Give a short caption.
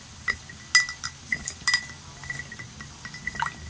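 Plastic spoons stirring liquid in drinking glasses, knocking against the glass in scattered light clinks, each with a short ring.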